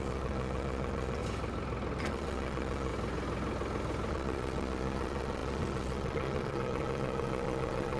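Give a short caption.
Tractor engine running steadily at low speed, pulling a homemade carrot lifter through a carrot bed.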